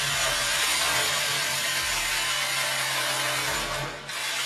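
Cordless impact drivers, a Flex FX1371 and a DeWalt DCF887, hammering to break loose nuts set to 150 foot-pounds. It is a steady mechanical rattle that dips briefly about four seconds in, then carries on.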